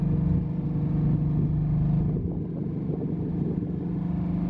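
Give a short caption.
Kohler diesel engine of a Tower Light VB-9 lighting tower running at a steady, constant speed, driving its generator.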